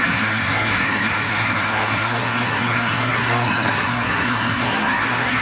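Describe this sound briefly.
Steady low mechanical hum over a faint even hiss of outdoor background noise.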